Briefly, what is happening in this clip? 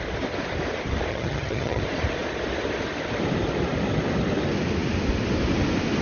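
Steady rushing of a fast mountain river.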